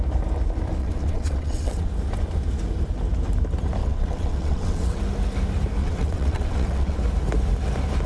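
Off-road vehicle driving slowly along a dirt trail: a steady low rumble of engine and tyres, which cuts off suddenly near the end.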